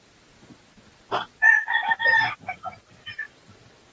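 A rooster crowing faintly in the background, one call of about a second starting about one and a half seconds in, followed by a few faint clicks.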